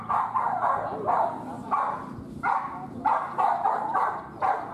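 A dog barking over and over in a fast, steady series, about two barks a second.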